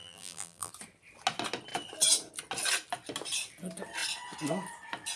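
Plates and dishes clinking and clattering as people eat a meal by hand, with crisp crunching of fresh lettuce and chewing.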